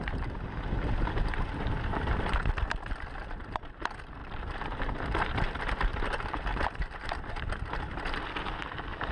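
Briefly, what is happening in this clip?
Mountain bike riding fast down a dirt and stone singletrack: tyres rolling and crunching over the trail, with frequent clicks and knocks as the bike rattles over bumps, and wind rumbling on the microphone.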